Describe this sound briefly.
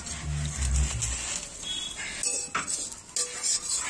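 Metal spatula clinking and scraping against a steel kadai (wok) as a thin rice-flour crepe is folded over its coconut filling. There are a handful of irregular sharp clinks.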